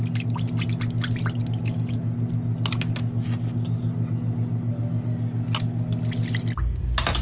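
Water in a foil-lined sink being swished and stirred by hand to dissolve borax and salt, with small splashes and drips that thin out as the water settles. A steady low hum runs underneath.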